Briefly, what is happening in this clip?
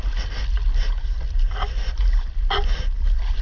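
Seawater splashing and sloshing over the nose of a surfboard that carries the camera, with a heavy low rumble of water and wind buffeting the microphone.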